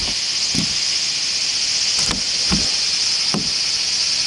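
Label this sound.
footsteps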